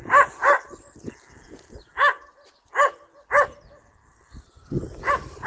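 A dog barking repeatedly: about seven short barks, in singles and quick pairs. Wind rumbles on the microphone at the start and again near the end.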